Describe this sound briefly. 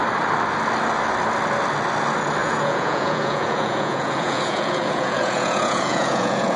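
A steady rushing noise at an even level throughout.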